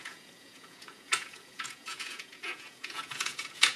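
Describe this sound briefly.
Small, sharp plastic clicks and taps at irregular intervals as a gauge needle and its cap are pressed and clipped back onto the instrument cluster's needle shaft.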